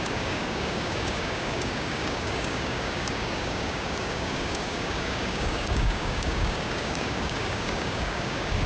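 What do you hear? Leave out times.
Steady outdoor background hiss.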